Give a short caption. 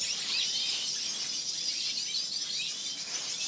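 A flock of European goldfinches chirping and twittering together, a dense, unbroken chorus of high, quick calls overlapping one another.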